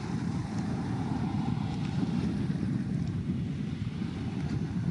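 Wind buffeting the microphone outdoors: a steady low rumble that flutters constantly, over faint open-air background noise.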